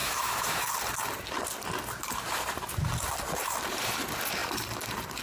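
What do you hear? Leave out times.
Someone chewing a mouthful of Goldfish crackers fast: a run of small, irregular crunches.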